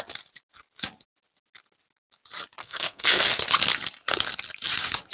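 Foil wrapper of a Pokémon TCG booster pack being torn open by hand: a few faint ticks of handling, then a loud rip about three seconds in, followed by crinkling of the torn foil.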